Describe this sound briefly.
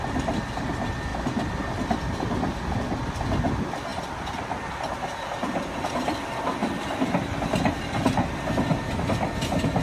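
Caterpillar D6T LGP bulldozer's diesel engine idling, a steady, rhythmic mechanical clatter.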